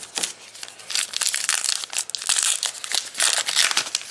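Wrapper of a Topps Allen & Ginter trading card pack crinkling as it is torn open by hand. It makes a rapid run of crackles from about a second in until near the end.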